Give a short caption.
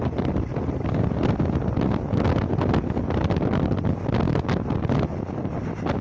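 Heavy wind buffeting the microphone on a moving Royal Enfield Bullet motorcycle, with the bike's single-cylinder engine running underneath.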